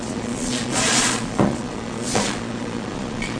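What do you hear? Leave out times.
Clatter and knocks from a metal tilt-out storage bin being opened and dry glaze material (dolomite) being scooped into a plastic bowl.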